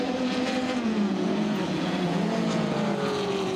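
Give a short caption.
A pack of historic touring-car racing engines running together through a corner. Several engine notes overlap; they drop in pitch as the cars brake.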